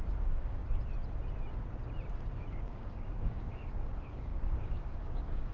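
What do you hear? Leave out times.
Wind rumbling on the microphone, with faint, short bird chirps scattered through it.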